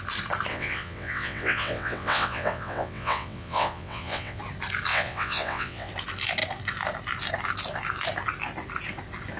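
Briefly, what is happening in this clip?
Irish soft-coated wheaten terrier crunching and chewing crisp lettuce leaves.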